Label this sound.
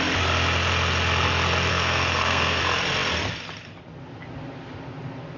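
jigsaw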